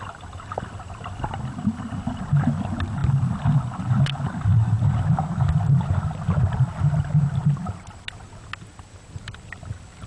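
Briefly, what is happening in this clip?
Underwater sound over a coral reef: scattered sharp clicks and crackles over a low rumble of water moving around the camera.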